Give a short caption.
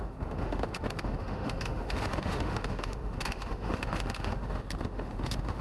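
Mountain bike riding down a rough dirt trail, heard from a camera mounted on the bike: wind rushing over the microphone, tyres on dirt and the bike rattling over bumps.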